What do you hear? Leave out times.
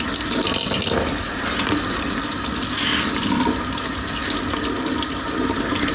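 Soft squelches of rubber-gloved hands working a soapy sponge.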